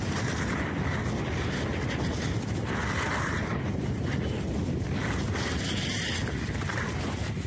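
Wind buffeting the microphone of a camera carried by a skier gliding downhill: a steady, loud low rumble, with a brighter hiss coming and going every second or two.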